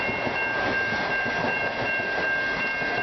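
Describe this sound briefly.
Stainless-steel passenger carriages rolling past close by, the wheels clattering over the rail joints under a steady high-pitched ringing tone.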